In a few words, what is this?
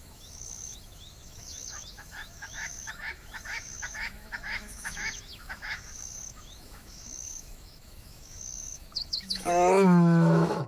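lion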